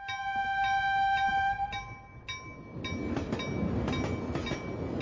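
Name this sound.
train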